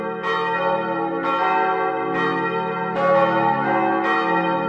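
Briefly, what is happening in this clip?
Church bells ringing over a steady hum.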